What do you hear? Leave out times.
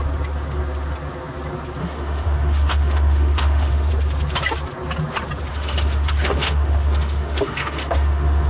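Aluminum truck step knocking and clinking on a steel welding table as it is picked up, turned and set down, over a steady low machine hum.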